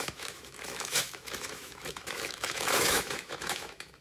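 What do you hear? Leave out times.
Brown kraft packing paper being pulled apart and crumpled by hand.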